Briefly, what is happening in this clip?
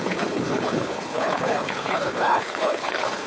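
Voices of several people talking indistinctly over a steady outdoor hiss and wind on the microphone.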